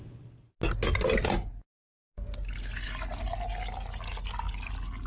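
Coffee poured from a glass carafe into a mug: a steady pour whose pitch rises a little as the cup fills. Brief clinks and knocks come about a second in and again near the end.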